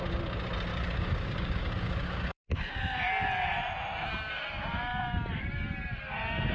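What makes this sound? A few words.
sheep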